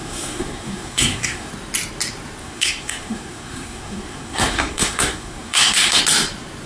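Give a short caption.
Scattered short clicks and rustles.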